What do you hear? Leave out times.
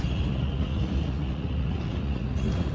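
Cabin sound of a MAN ND323F double-decker bus on the move: a steady low engine and road rumble, with a few short knocks and rattles.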